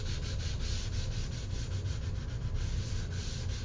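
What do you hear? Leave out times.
Wet/dry sandpaper rubbed by hand along the cut edge of a PVC trim board, wet-sanding in quick back-and-forth strokes.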